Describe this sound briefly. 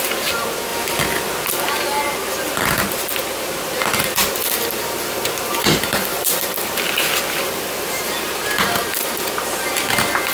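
Small carving knife slicing thin shavings from a short length of branch wood: faint, irregular crisp cuts and small cracks.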